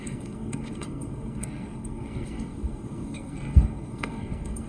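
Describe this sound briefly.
Metal cake server clicking and scraping against a plate while a slice of chocolate-glazed cake is cut and lifted onto a serving plate.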